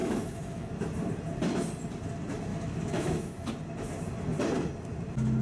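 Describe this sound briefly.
KiHa 185 diesel railcar running on the line, heard from the cab.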